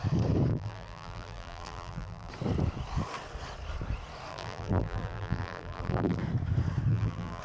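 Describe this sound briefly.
Wind buffeting the microphone.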